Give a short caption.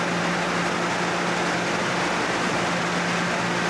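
Streetcar running with a steady hum.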